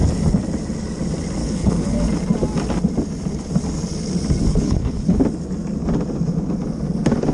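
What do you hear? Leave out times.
Luge cart's wheels rumbling and clattering over a concrete track, with wind buffeting the microphone.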